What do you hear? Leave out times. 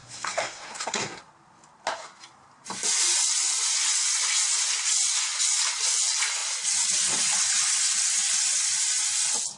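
Washing up at a stainless steel sink: items knock and clatter in a plastic washing-up bowl.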